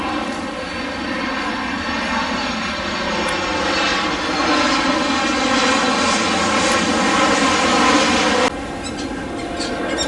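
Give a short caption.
Boeing 737 MAX 8's CFM LEAP-1B jet engines on landing approach, the roar growing louder as the airliner comes overhead, with a high whine that drops in pitch as it passes.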